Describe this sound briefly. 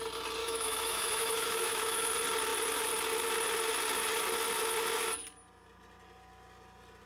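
Ryobi bench grinder running.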